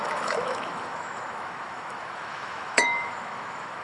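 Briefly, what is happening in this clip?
Yeast mixture poured from one glass into a tall glass of hydrogen peroxide and dish soap, adding the catalyst for elephant toothpaste.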